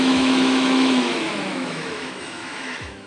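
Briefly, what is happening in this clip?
Electric mixer grinder running loud, grinding ginger, green chilli and garlic into a paste.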